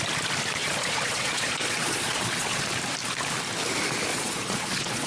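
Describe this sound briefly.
Muddy rainwater runoff flowing in shallow channels across bare clay ground in heavy rain: a steady sound of running water with scattered ticks of falling drops.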